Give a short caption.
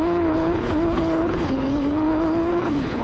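Honda Ridgeline trophy truck's twin-turbo V6 running hard at high, steady revs, its pitch wavering up and down.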